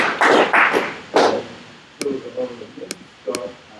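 Audience applause at the end of a talk: separate hand claps that fade out about one and a half seconds in, followed by a few isolated sharp clicks and faint murmured voices.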